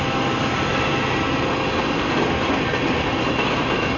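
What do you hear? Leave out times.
Freight train passing through a road grade crossing, its cars rolling by in a loud, steady rumble.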